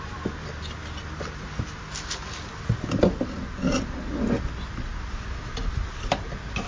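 Scattered clicks and knocks of tools on metal as the four screws holding a Toshiba washing machine's motor are taken out, over a steady low hum.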